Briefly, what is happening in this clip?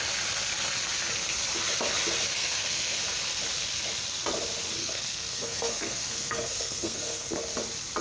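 Sliced onion with bay leaf and dried red chilli sizzling in hot oil in a karahi, frying for a dal tempering.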